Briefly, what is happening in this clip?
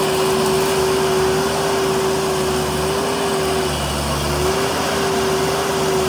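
Diesel engine of a heavy earthmoving machine running steadily under load.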